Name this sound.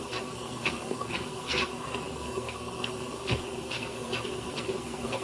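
ticking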